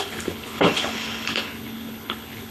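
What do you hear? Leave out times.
Metallised plastic crisp bag of Takis Fuego crinkling as a hand rummages in it and pulls out a rolled tortilla chip.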